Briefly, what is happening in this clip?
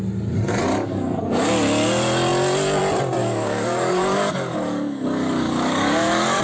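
Volkswagen Amarok pickup's engine growing louder as it approaches.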